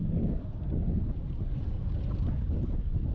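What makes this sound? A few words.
wind noise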